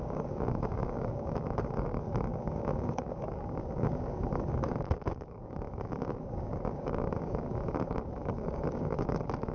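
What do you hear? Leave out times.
Wind rushing over the microphone of a handlebar-mounted camera on a moving road bike, mixed with tyre and road noise, a steady loud rumble.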